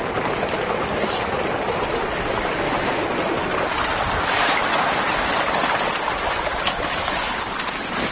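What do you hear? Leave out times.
Dense, continuous splashing of a large shoal of tilapia thrashing at the pond surface in a feeding frenzy, with wind buffeting the microphone.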